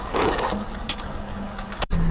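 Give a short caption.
Dashcam audio of a car collision.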